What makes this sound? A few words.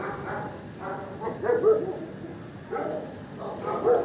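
dog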